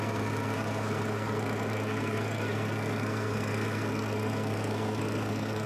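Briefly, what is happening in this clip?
Petrol-fuelled blower machine of a thermite-welding preheater running steadily, a continuous engine drone, as it heats the rail ends in the mould before the thermite is poured.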